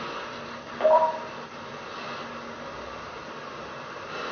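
Open radio link from a pressurised suit: steady hiss and a low hum, with slow swells of noise about every two seconds from breathing into the helmet microphone. About a second in comes a short, loud two-tone beep.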